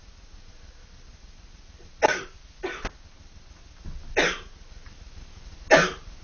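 A person coughing four times in short, sharp coughs, spread over a few seconds.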